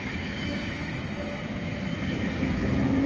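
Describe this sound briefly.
ICE high-speed train pulling away along the platform: steady wheel-on-rail rolling noise with a low hum that slowly rises in pitch as it gathers speed.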